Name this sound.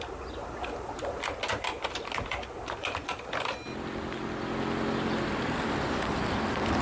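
car engine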